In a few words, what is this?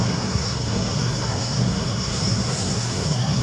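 traffic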